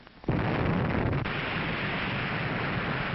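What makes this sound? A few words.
TV static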